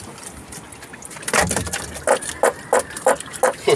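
A run of sharp knocks on wood, about three a second, beginning about one and a half seconds in, inside a small wooden fishing boat's hull.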